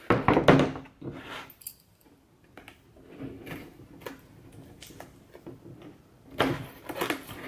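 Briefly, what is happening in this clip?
Plastic centre-console trim pieces of an Infiniti G35 being handled, turned over and set down on a wooden workbench, giving irregular clicks, taps and rattles. A steady low hum runs underneath.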